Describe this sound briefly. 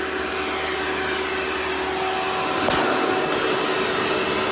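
Hoover Legacy WidePath upright vacuum with a direct-air motor, running steadily with its hose pulled out for tool use.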